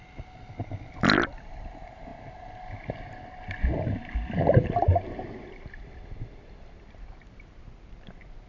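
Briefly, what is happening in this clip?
Muffled underwater sound heard through a camera's waterproof housing: water gurgling and sloshing in irregular surges, over a faint steady whine of a few tones.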